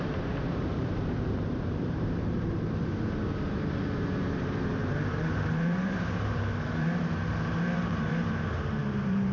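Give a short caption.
2000 Ski-Doo Summit 800 snowmobile's two-stroke twin engine running under way, its pitch rising and falling with the throttle.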